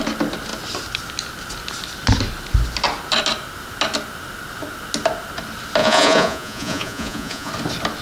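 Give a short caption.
Small metal brackets clinking and clattering on a wooden tabletop as they are picked up and fitted to an RC jet boat's plastic nozzle housing.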